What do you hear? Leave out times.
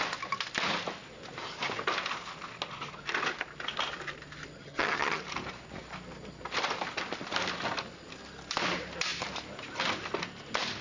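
Bamboo pole being split and bent by hand.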